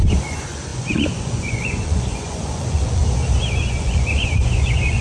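Small birds chirping in short, warbling phrases, more often in the second half, over a low rumble of wind on the microphone. A brief low thump comes just after the start.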